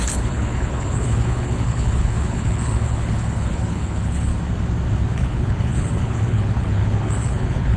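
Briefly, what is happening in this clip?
Distant earth-moving machinery running, a steady low engine drone.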